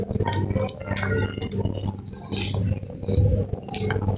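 Fingers stirring dry flour in a steel bowl: irregular scrapes and rustles of the hand working through the flour and brushing the bowl. A steady low electrical hum runs beneath.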